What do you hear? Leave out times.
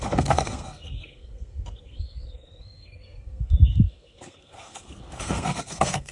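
A cardboard cartridge box handled and turned over in the hand, rustling and scraping in two spells.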